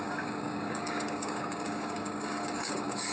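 Fishing reel being cranked as a hooked sturgeon is reeled in, giving faint, irregular clicks and ticks over a low steady hum.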